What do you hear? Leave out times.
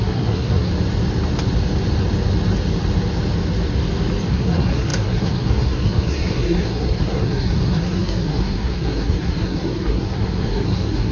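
Airbus A321 taxiing, heard from inside the cabin: a steady low rumble of the engines at idle and the wheels rolling on the taxiway.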